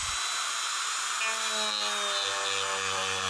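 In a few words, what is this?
rotary tool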